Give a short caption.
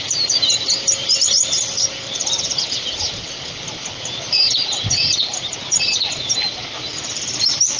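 Wild songbirds singing.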